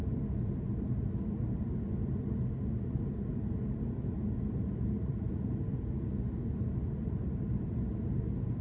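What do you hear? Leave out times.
Steady low rumble of a jet airliner in flight, heard from inside the cabin: the engines and the rush of air over the fuselage.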